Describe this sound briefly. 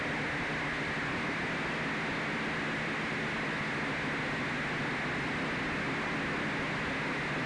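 Quadcopter's electric motors and propellers buzzing steadily in flight, heard close up through the onboard camera, with a strong hiss over the top. The motor tones waver a little as the throttle changes.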